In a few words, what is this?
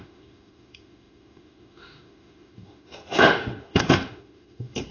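vegetable peeler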